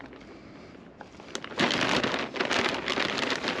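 Potting compost being tipped and scattered into pots, a dense crackling patter that starts about two seconds in, after a quieter start, and runs for about two seconds.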